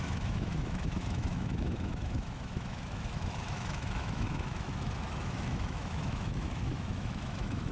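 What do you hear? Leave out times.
Strong wind buffeting the microphone as a loud, steady low rumble.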